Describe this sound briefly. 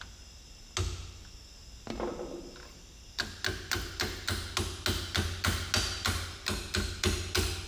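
Hammer tapping on the Cat D3C dozer's pilot control joystick, seating the swivel and plungers down into its housing. A few single blows come first.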